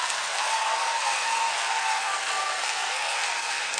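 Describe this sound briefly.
Large studio audience applauding after a joke.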